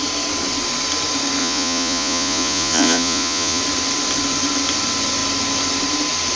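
eMAKER Huxley RepRap 3D printer laying down its first layer: its stepper motors run with a steady buzzing hum that changes pitch in steps as the print head changes direction. A single sharp click about two and a half seconds in.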